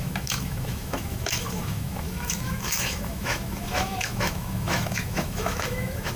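A person chewing food close to the microphone: wet mouth clicks and lip smacks at irregular intervals, a dozen or so sharp ones standing out.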